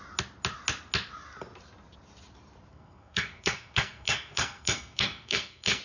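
Claw hammer driving a nail through the ends of two 1x2 wooden strips: a few light taps to start the nail, a pause of about two seconds, then about ten harder blows at roughly four a second.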